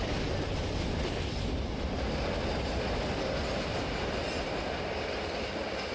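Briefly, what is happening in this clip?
Freight train of covered hopper wagons running past at close range, its wheels clattering on the track.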